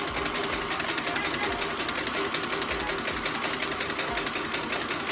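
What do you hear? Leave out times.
Homemade tin-can Stirling engine running fast, its wire crank and linkage clattering in a rapid, even rattle.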